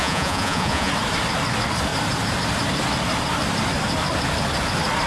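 Steady outdoor background noise: a low, engine-like rumble under a faint high-pitched pulsing at about six beats a second.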